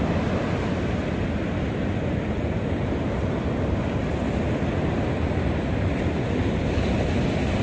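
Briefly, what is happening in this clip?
Ocean surf breaking and washing up a sandy beach.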